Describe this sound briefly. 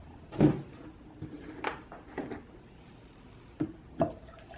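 Clear plastic lid pulled off a stainless steel tumbler and a plastic jug's screw cap opened, with a few clicks and knocks.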